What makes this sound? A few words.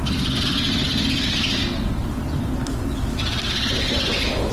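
animal call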